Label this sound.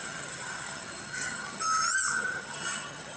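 koel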